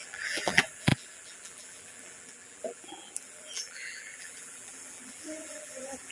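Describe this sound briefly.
Asian honey bees (Apis cerana) humming faintly and steadily.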